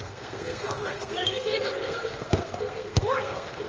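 A football kicked twice, two sharp thuds a little over half a second apart in the second half, over the calls and shouts of young players.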